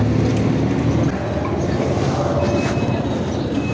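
Street traffic noise: a steady low rumble with no clear separate events.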